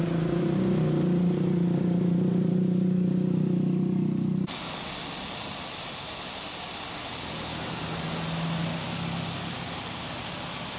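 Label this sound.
jet airliner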